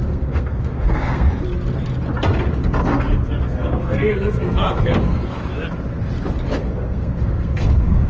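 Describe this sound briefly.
Boat's engine humming steadily, with scattered knocks and clunks on deck and voices in the background.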